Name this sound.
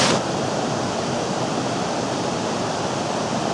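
waterfall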